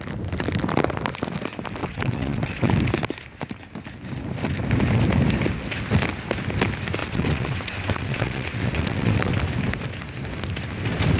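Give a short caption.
Heavy, wind-driven rain pelting steadily.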